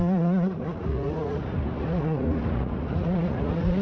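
Yamaha YZ125 two-stroke dirt bike engine revving hard under riding load, its pitch climbing sharply at the start, holding, then falling and climbing again several times.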